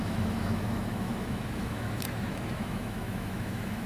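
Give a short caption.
Steady low rumble of distant engine noise.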